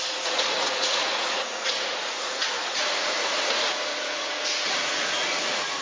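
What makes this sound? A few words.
shop machinery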